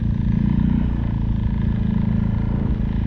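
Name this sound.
vehicle engine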